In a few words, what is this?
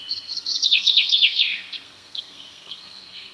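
bird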